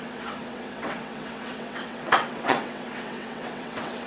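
A few light clicks and knocks of parts being handled on a worktable, with two sharper knocks a little past the middle: the end plates of a CNC router frame being fitted against its MDF bed.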